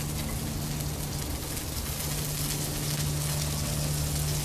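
Asparagus and scallion pieces sizzling in oil on a hot Blackstone flat-top griddle: a steady hiss with many small crackles and pops. A steady low hum runs underneath.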